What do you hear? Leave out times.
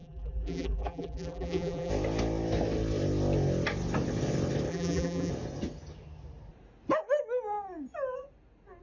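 Knocks and clatter.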